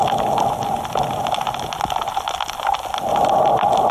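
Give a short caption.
Snorkeler's breathing through the snorkel, picked up by a camera mounted on the snorkel.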